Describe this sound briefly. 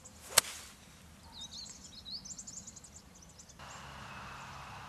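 Three golf shots with an iron club, each a sharp click of the clubface striking the ball.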